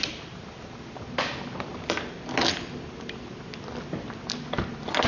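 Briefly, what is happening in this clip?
Homemade balloon stress ball being pressed and squeezed by hand, giving quiet, irregular crunching clicks from its putty filling with small seashells inside.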